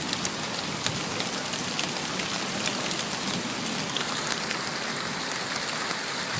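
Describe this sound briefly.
Steady rain falling, with many small drop ticks.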